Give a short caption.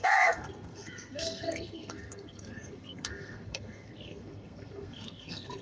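A flock of house crows cawing while feeding.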